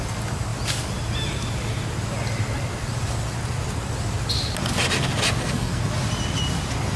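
Outdoor ambience with a steady low hum, a few faint high calls, a click about half a second in and a short flurry of clicks and rustles about four and a half seconds in.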